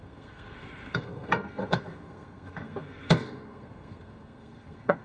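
Irregular sharp clicks and knocks of a ratchet, extension and socket being worked on the square tensioner bar under a lawn tractor's mower deck, about seven in quick succession with the loudest knock about three seconds in, and one more near the end.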